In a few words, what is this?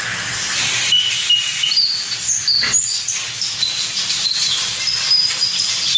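air blow gun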